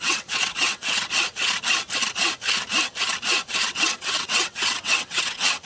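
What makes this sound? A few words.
bow saw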